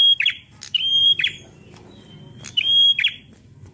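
Caged prenjak (a tailorbird) singing loudly: three phrases about a second apart, each a high held whistle ending in a quick downward flick.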